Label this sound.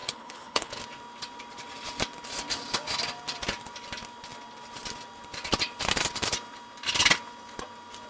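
handling noise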